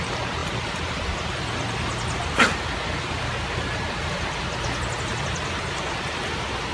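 Shallow woodland creek running steadily over rocks, with one brief sharp sound a little under two and a half seconds in.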